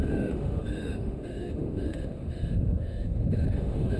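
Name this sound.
variometer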